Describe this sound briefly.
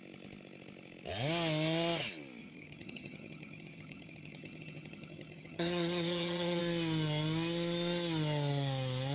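Two-stroke chainsaw revved to full throttle in short bursts, dropping back to idle between them.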